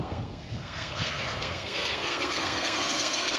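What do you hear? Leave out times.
Jet engine of a large radio-controlled English Electric Lightning model running at high power: loud, steady rushing jet noise whose tone sweeps down and back up as the model flies past.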